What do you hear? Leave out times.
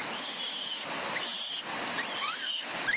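Steady rush of a fast mountain river and waterfall over rocks, with many short high-pitched calls and squeaks scattered over it.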